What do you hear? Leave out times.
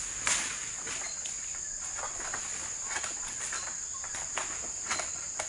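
Steady high-pitched drone of insects, with scattered short rustles and crackles from the harvester's footsteps and his long harvesting pole moving among palm fronds and undergrowth.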